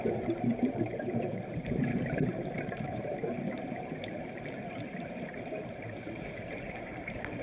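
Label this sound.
scuba regulator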